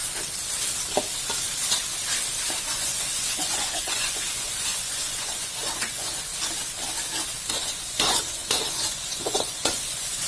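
Chopped chillies, shallots, garlic and tomato sizzling in hot oil in a metal wok, with a lump of palm sugar being stirred in to melt. A metal spatula scrapes and clicks against the wok now and then, a few strokes louder near the end.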